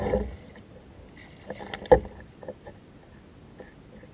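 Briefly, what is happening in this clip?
Water splashing and sharp knocks against a plastic kayak's hull as a hooked redfish is brought alongside and scooped up in a landing net.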